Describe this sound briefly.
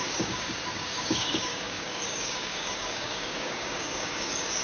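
Woodland birdsong: several small songbirds singing.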